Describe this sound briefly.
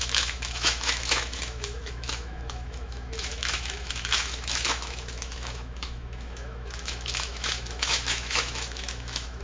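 Plastic trading-card wrappers crinkling and crumpling in irregular bursts as they are handled and torn open, over a steady low electrical hum.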